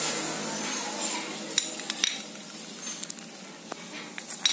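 Metal parts of a Hero Honda Splendor Plus self-starter motor clinking and clicking as it is handled and its gear end cover is taken off the housing, with a few sharp clicks scattered through the second half.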